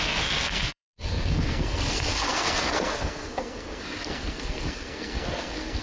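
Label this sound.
wind noise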